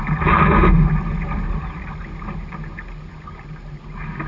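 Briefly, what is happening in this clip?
Water rushing and lapping along a small sailboat's hull as it sails, with scattered knocks.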